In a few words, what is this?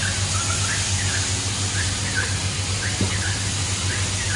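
spatula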